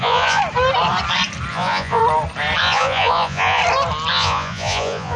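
Domestic geese honking: a steady run of short, bending calls, one after another, some overlapping.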